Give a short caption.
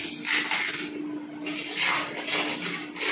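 Plastic cling wrap crackling and rustling in irregular clicks as the roll is turned and picked at by hand, over a faint steady hum.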